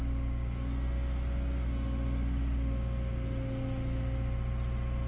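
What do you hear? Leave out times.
Cat hydraulic excavator's diesel engine running under load, heard from inside the cab while the machine digs and swings a bucket load: a steady, loud low hum with a faint higher steady tone above it.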